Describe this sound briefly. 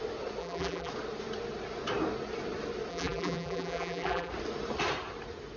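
A sheet-metal ACIQ air handler cabinet being lifted and manoeuvred into place. It gives irregular knocks and bumps as it meets the wooden framing and the stepladder, with a steady hum underneath.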